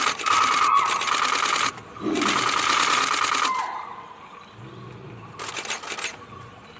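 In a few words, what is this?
camera shutter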